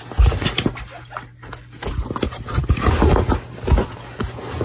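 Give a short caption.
A fabric drawstring pouch being handled and worked open by hand: irregular rustling of the cloth with scattered small clicks and knocks, pausing briefly a couple of times.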